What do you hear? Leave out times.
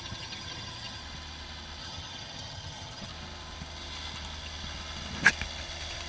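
Stand-on mini track loader (mini skid steer) engine running steadily as the tracked machine drives over grass.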